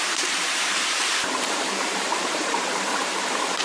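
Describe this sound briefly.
Rustling of evergreen boughs being carried and handled, over a steady rushing hiss.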